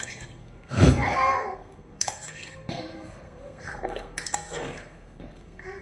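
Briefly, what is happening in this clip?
A cup clinking several times as it is handled and held to a baby's mouth for a drink.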